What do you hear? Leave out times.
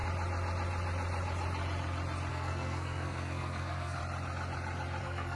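Lifted pickup truck's diesel engine idling steadily, exhausting through a straight pipe, with no revving.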